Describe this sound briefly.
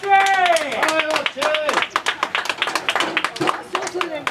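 Baseball bench cheering: voices shouting drawn-out calls while hands clap quickly and repeatedly through most of the stretch.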